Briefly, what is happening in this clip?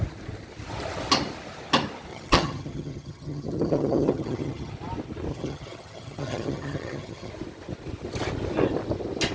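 Wind buffeting the microphone over small waves lapping on a sandy shore.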